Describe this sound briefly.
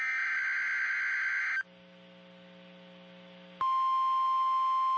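NOAA Weather Radio emergency alert signal.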